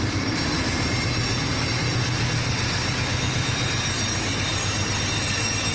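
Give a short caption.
Three Alco RS-11 diesel locomotives passing close by at low speed under load, their engines running with a steady, heavy drone.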